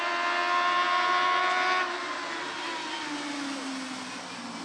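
1300 cc four-cylinder touring-car engines (Lada and Samara race cars) running at high revs, one note held steady and then dropping away suddenly about two seconds in. Lower engine notes follow, falling in pitch.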